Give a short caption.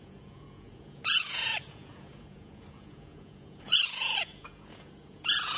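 Young Alexandrine parakeet calling again and again.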